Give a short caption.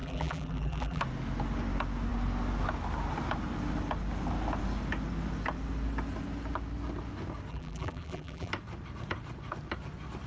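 Cleavers chopping bitter gourd on wooden chopping boards.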